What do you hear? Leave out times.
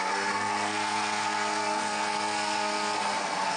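Automatic key-cutting machine running: a steady motor whine with a strong high tone, while lower tones step and shift in pitch as the machine works through its cycle.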